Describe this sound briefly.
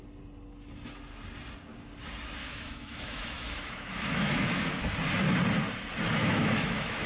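Automatic car wash machine heard from inside the car.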